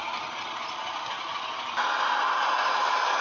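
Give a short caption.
Class 33 diesel engine sound played by a DCC sound decoder through the small speaker of a model locomotive as it runs past, with the rattle of model wheels on track.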